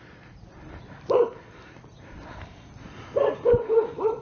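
A dog barking: a single bark about a second in, then a quick run of about four barks near the end.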